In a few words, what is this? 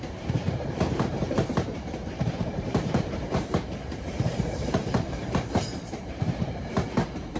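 train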